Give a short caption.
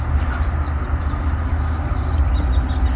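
Rail grinder at work on the track some way off: a steady drone of its engines and grinding stones on the rail, with a held whine running through it.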